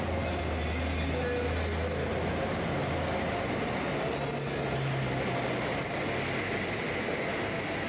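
Subway maintenance train moving along the track with a loud, steady rumble and low motor hum, and brief high-pitched wheel squeaks now and then.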